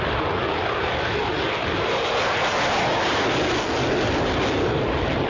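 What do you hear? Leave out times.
F-22 Raptor's twin jet engines at high power during takeoff and a steep climb.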